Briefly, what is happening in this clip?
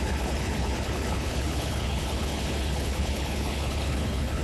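Helicopter in steady flight, heard from inside the cabin: a loud, even rotor and engine drone, deep and unchanging, with a few faint steady high whines above it.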